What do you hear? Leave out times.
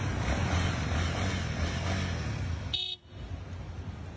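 Single-cylinder Honda XR dual-sport motorcycle engine running amid city street traffic.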